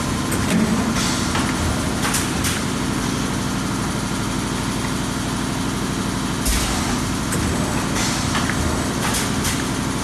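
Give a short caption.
PET bottle blow moulding machine running: a steady mechanical hum broken by sharp pneumatic clacks and short hisses of air.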